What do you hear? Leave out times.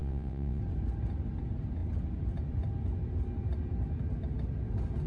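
Rolls-Royce Trent XWB turbofans on an Airbus A350-900 spooling up to normal takeoff thrust, heard from inside the cabin.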